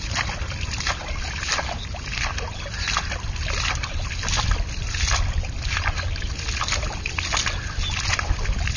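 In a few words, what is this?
water splashing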